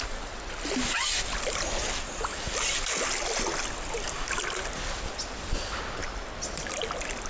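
Water splashing and sloshing close to the microphone in irregular swishes, the strongest about half a second in and about two and a half seconds in, with a few small knocks.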